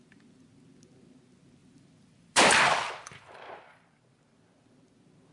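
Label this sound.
shotgun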